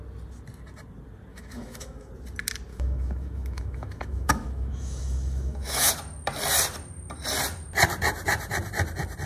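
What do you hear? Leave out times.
A few isolated clicks.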